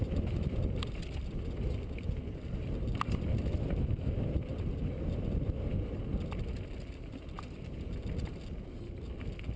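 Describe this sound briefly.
Mountain bike ride heard through a GoPro action camera's microphone: a steady, heavy wind and tyre rumble from riding on dirt and rock singletrack, with scattered sharp clicks.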